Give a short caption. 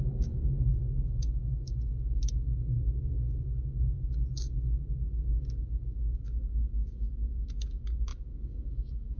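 Small plastic clicks and taps, scattered and irregular, as the pieces of a Toyota key fob's plastic shell are handled and pressed back together, over a steady low rumble.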